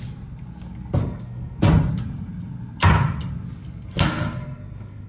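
Five sharp bangs about a second apart, each with a short ringing tail, over a steady low hum.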